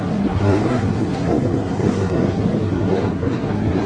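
Shunting locomotive moving along street track: a steady low hum with the rumble and clatter of its wheels on the rails.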